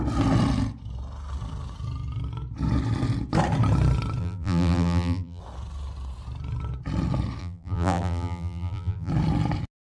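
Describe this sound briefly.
A big cat roaring and growling over and over in a string of loud bursts.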